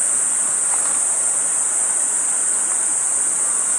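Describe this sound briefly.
Summer insect chorus, most likely cicadas.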